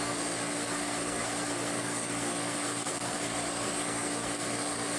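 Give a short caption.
Electric fan running with a steady whirring hum and a constant low drone.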